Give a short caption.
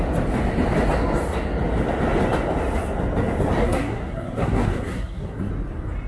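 New York City subway train running on the tracks, heard from inside the car: a steady rumble with wheels clattering over the rail joints.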